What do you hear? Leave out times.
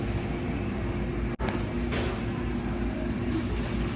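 Busy coffee-shop room noise: a steady hum under indistinct chatter of other customers.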